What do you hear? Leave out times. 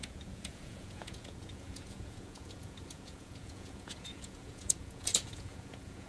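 Puppies moving about at a food bowl on a hard floor: scattered small clicks and ticks.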